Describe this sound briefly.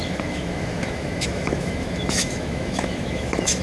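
Tennis ball being rallied against a practice backboard on a hard court.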